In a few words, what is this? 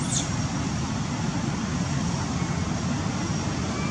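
ambience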